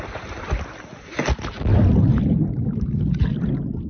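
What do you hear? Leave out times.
A person shoots down a natural rock water slide into a pool.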